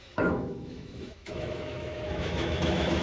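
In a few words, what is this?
hydraulic press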